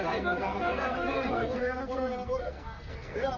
Cochin, river road, Fishmarket
India, Kerala, Cochin, fish